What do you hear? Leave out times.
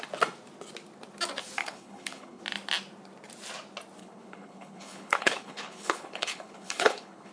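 Inflated black latex modelling balloon squeaking and rubbing under the fingers as it is twisted into segments, in many irregular short squeaks.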